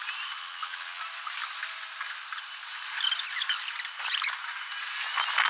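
Paint rollers on extension poles working paint across a bus's floor, a soft wet squishing, with a few sharp clicks about two-thirds of the way in.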